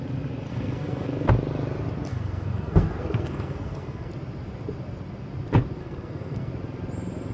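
A steady low rumble like a motor running, with three short sharp knocks: one just before 1.5 seconds in, one about 2.5 seconds in and one about 5.5 seconds in.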